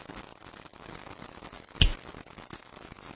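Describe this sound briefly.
Three knocks or thuds.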